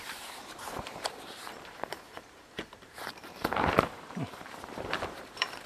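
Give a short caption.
Handling of a heavy canvas awning-tent wall as it is clipped onto an awning frame.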